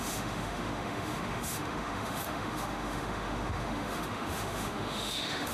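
Steady room noise and hiss with a few faint, short scratching sounds.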